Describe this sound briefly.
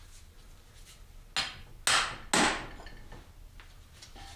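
A hammer tapping the cast rear cover of a car's rear differential to break its sealant loose.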